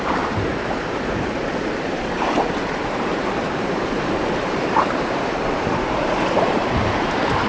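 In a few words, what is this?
stream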